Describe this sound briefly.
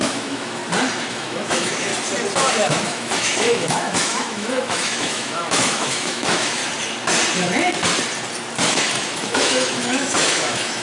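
Kicks and punches landing on handheld Thai kick pads and focus mitts: irregular sharp slaps and thuds, some in quick clusters, with voices in the background.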